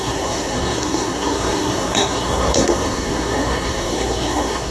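A metal spoon clinking against a small glass bowl: two sharp clinks about two seconds in, half a second apart, the second one doubled, over a faint steady low hum.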